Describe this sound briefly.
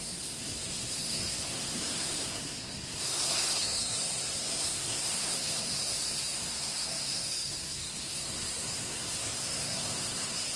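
Small RC quadcopter's motors and propellers whining steadily in flight, a high hissing buzz that swells and eases several times as the throttle changes.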